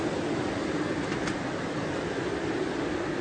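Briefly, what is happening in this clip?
Heavy typhoon rain pouring, a steady rushing noise.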